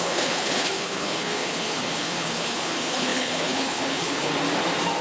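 Keihan electric commuter train running alongside the platform: a steady rumble of wheels and running gear, with a faint motor tone that rises in pitch in the middle of the stretch.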